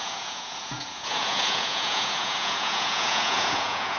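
Hot broth being poured from a stockpot into a steel hot pot, a steady splashing hiss that grows louder about a second in as steam rises off the pan.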